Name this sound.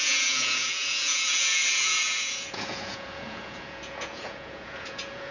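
grinder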